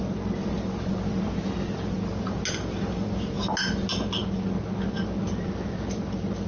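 Metal spoon and fork clinking and scraping against a glass jar and a mixing bowl as chicken is scooped out and stirred into a filling, with a handful of sharp clinks about halfway through. A steady low hum runs underneath.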